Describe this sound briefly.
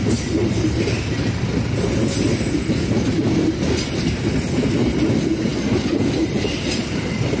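Train passing close by: a steady rumble of rolling railway cars, with wheels clacking over the rail joints.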